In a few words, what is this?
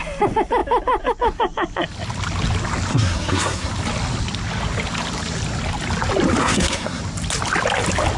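canoe paddle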